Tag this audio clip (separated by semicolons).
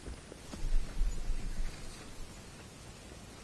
IN; RUNNING; WOODS